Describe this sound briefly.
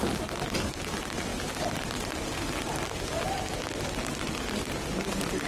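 Steady rain falling on hard surfaces, with many separate drops ticking through the hiss.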